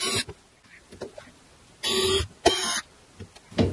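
A hand screwdriver turning screws to fasten a wire pull-out shelf to its slide rails. It makes short bursts of noise, two at the start and two more about two seconds in.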